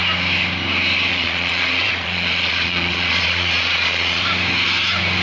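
A motor engine drones steadily in the background, giving a low, even hum. Above it runs a steady high hiss that swells and fades every second or so.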